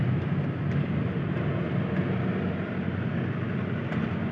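Steady roadside traffic noise with a low engine drone. A few faint light clicks come from a spoon stirring syrup in a plastic cup.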